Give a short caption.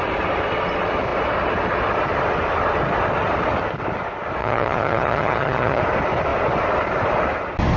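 Steady vehicle driving noise, engine and road rumble as picked up by a dashcam, with indistinct voices.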